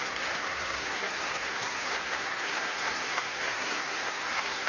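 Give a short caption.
Large audience applauding steadily, a sustained ovation that neither swells nor dies away.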